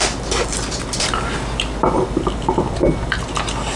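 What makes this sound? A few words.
chewing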